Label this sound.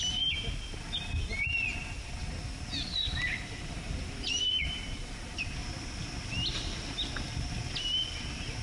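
bird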